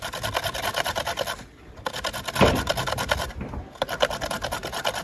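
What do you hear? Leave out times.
Carrot grated on a metal box grater into a glass bowl.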